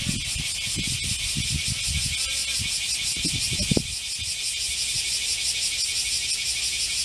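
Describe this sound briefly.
Insects buzzing.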